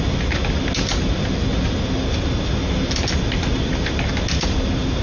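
Computer keyboard being typed on: irregular key clicks with a few quick runs of keystrokes, as a password is entered, over a steady low hum.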